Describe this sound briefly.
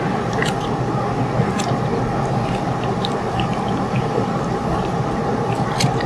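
Small dissecting scissors snipping through pig heart muscle, cutting open the right atrium: a few short, soft clicks at irregular spacing over a steady low background hum.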